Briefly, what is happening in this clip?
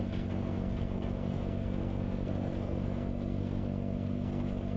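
Motorcycle engine running at a steady cruising speed, heard from the rider's own bike, its pitch holding nearly constant, over a steady rush of wind and road noise.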